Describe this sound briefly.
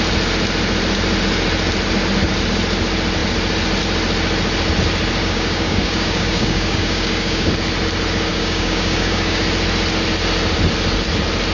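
Stick welding on a steel pipe joint: steady arc noise over a steady low hum.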